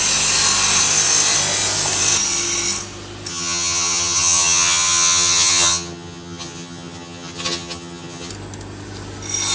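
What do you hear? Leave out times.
Steel plate armor rubbing and scraping as the wearer bends the arms and legs, its overlapping lames sliding over one another, over a steady low mechanical hum. The sound breaks off briefly several times.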